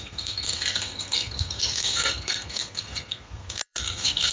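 Fingers scraping turmeric powder out of a small steel bowl and scattering it over cut raw mango pieces in a steel plate: a run of dry scrapes and light metal clicks. The sound cuts out for a moment near the end.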